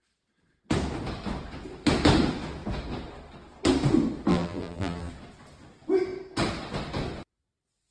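Punches landing on a free-standing mannequin-torso punching bag: about five heavy thuds, each trailing off over a second or so. The sound cuts off abruptly near the end.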